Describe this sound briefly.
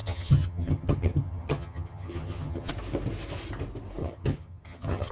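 Hands unpacking a cardboard box: a wrapping sheet crinkling and rustling, and cardboard flaps and inserts scraping and tapping, with a few sharper knocks.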